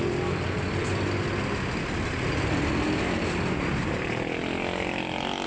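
Mercedes-Benz OH1626 diesel coach moving slowly past at close range, its engine running with a steady low drone, then rising in pitch about three and a half seconds in as it pulls away.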